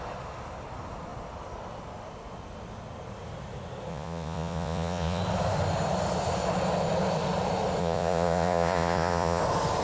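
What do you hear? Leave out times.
Southwest Airlines Boeing 737's jet engines spooling up to takeoff thrust.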